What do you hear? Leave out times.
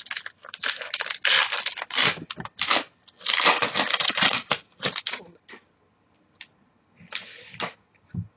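Foil trading-card pack being torn open and crinkled by hand, in two crackling spells.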